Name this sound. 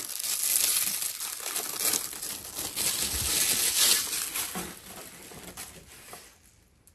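plastic wrap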